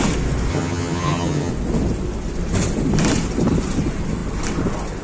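Steady low rumble of a bus on the move, with a few short knocks or rattles.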